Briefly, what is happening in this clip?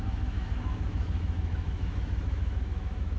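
Soviet M62-type diesel locomotive running light past at close range.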